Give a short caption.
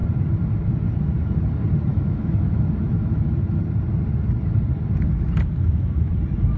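Steady low rumble of a Boeing 777 heard from inside the cabin as the aircraft moves on the ground.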